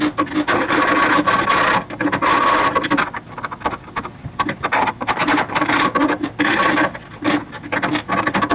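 A small hand tool scraping over a fresh weld seam on the car's steel body panel, in bursts of quick, irregular strokes with short pauses between them.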